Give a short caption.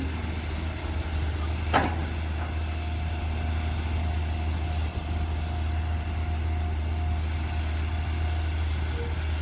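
Caterpillar tracked excavator's diesel engine running steadily with a deep drone while it digs soil, its note rising a few times as the machine takes load.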